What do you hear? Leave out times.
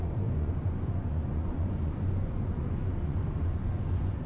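Ferry's engines running, a steady low drone with a deep hum.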